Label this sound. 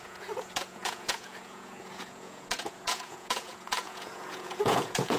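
toy swords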